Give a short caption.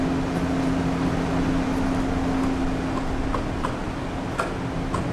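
A steady low mechanical hum under a constant rush of wind noise.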